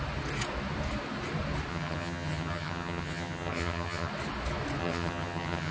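Pointed metal tool scratching patterns through the lacquer on a turned wooden piece, heard as faint, irregular light ticks over a steady background rumble and hiss.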